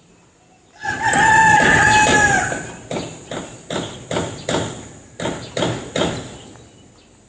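A rooster crowing once, faint, followed by a run of about seven short sharp knocks roughly every half second.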